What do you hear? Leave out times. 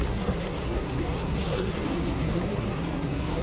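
2007 Suzuki SV1000S's 90-degree V-twin engine running at a steady cruise.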